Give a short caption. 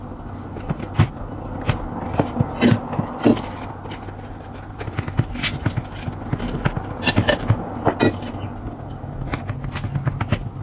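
Scattered taps and knocks of hands pressing and patting pastry dough flat on a plastic cutting board, at irregular intervals.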